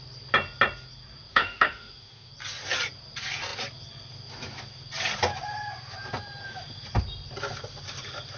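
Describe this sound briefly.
Steel mason's trowel scraping and knocking on wet cement mortar and concrete blocks: repeated short scrapes and taps.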